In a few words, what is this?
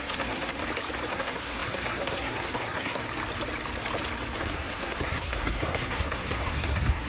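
sluice water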